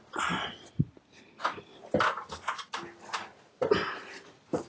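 Irregular scuffs, knocks and rustles of a person on the move with a handheld camera, stepping down out of an attic and through the house.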